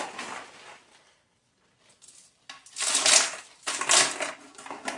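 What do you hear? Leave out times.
Ice cubes poured into a bucket, clattering and crunching against the metal pot set inside it, packing ice around the pot to freeze the ice-cream mix.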